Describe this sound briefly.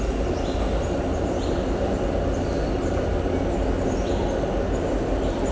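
Steady outdoor background noise with a low hum, scattered with faint short bird chirps.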